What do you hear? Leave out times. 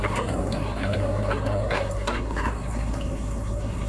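JCB 3DX backhoe loader's diesel engine running steadily under load while the backhoe digs soil and dumps it into a tipper truck. A higher steady whine swells and fades, and scattered sharp knocks and clanks come from the bucket and the falling soil.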